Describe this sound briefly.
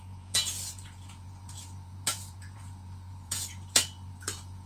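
Metal spoon clinking and scraping against a stainless steel bowl while eating, about a dozen short, irregular clinks over a steady low hum.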